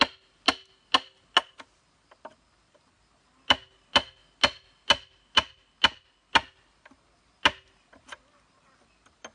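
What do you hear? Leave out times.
Wooden club striking a steel chisel to cut a hole through the wall of a thick green bamboo pole.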